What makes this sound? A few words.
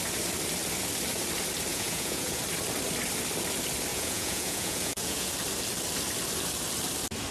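fountain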